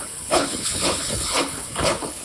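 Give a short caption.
NZR D-class steam tank locomotives getting a passenger train under way.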